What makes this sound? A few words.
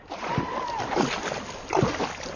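kayak paddle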